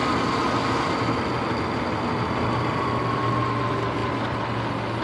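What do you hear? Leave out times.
Sur-Ron X electric dirt bike under way, its motor and drive whining in several pitches that rise and fall with speed over a steady rush of wind and tyre noise.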